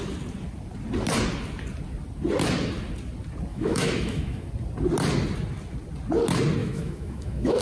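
Horse-training stick-and-string whip slapped down seven times in a steady rhythm, about one slap every second and a quarter, each a sharp crack with a dull thud under it. Rhythmic whip slapping of this kind is used to desensitise a horse to the whip.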